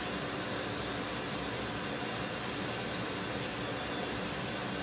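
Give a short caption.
Shower running: a steady, even hiss of spraying water that does not change.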